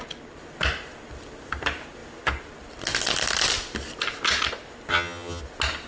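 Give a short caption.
A tarot deck shuffled by hand on a table: separate sharp card snaps and taps.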